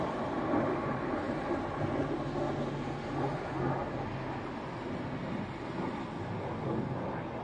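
Military jet flying away overhead, its engine noise a broad, steady rush that fades gradually as it recedes.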